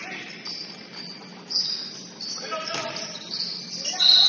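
Basketball game sounds echoing in a gym: a ball bouncing, with one sharp knock about one and a half seconds in, and short high sneaker squeaks on the court. Players' voices call out now and then.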